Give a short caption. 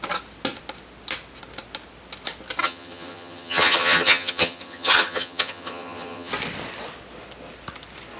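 Scattered small clicks, taps and brief rustling scrapes of cardstock being handled as the red release liner is picked up with a pointed tool and peeled off strips of double-sided adhesive tape.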